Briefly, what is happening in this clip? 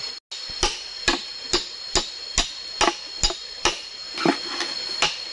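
Machete blade chopping into bamboo.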